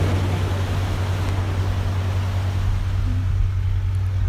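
Surf washing against a rocky shore, swelling and then fading in the first second or two, over a steady low hum.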